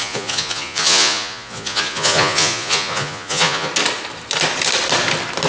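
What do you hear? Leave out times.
Aluminum foil tape being peeled from its backing and pressed by hand around a flexible aluminum foil duct: irregular crinkling and crackling of the foil.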